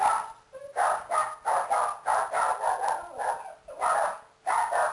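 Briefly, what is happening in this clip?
Toy Fox Terriers barking excitedly, going nuts.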